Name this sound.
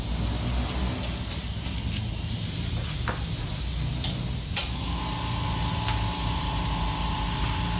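spray gun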